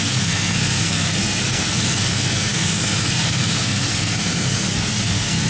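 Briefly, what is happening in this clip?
Chicken tocino pieces frying in a nonstick pan: a steady sizzle.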